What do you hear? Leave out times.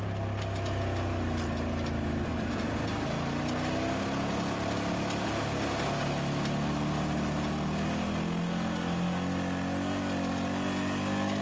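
Side-by-side UTV engine running under way on a sandy dirt trail.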